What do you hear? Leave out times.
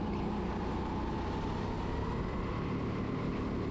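270cc kart engine running hard on a lap, heard from the driver's seat.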